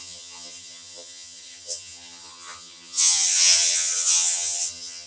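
Balls of idli batter (punugulu) deep-frying in hot oil in a kadai: a soft, steady sizzle with small pops, then a loud burst of sizzling about three seconds in as another ball of batter is dropped into the oil, dying down over the next two seconds.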